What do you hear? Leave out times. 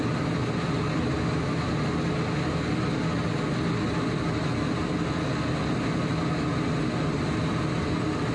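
Homemade diesel-fired combustor burner firing steadily: a loud, even rushing noise with a faint high whine.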